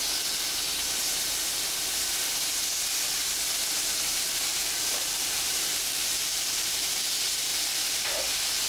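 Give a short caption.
Chopped bacon sizzling in a skillet over a lowered gas flame: a steady hiss.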